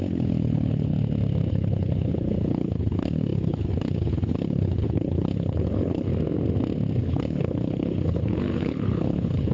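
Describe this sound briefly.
Kawasaki KLX150 dirt bike's single-cylinder four-stroke engine running at fairly steady revs.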